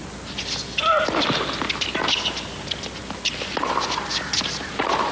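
Tennis ball being struck by rackets and bouncing on a hard court during a rally: sharp single pocks, one about every second or so, starting about half a second in.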